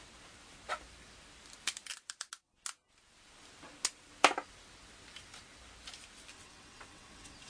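Hands handling stiff folded paper pieces and tape on a tabletop: a scatter of short, sharp clicks and taps, the loudest a quick run of clicks about halfway through, with a brief dropout to dead silence a little before that.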